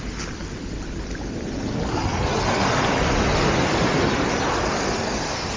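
Sea surf washing up a pebble beach: a wave surges in, swelling from about two seconds in to a peak and then easing off, over a steady low rumble.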